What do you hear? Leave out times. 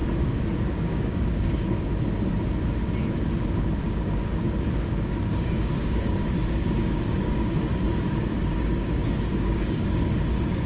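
Steady cabin noise of an Airbus A320neo descending on approach: engine and airflow rumble, with a faint steady tone above it.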